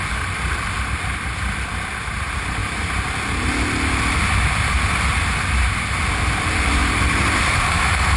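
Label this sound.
motorcycle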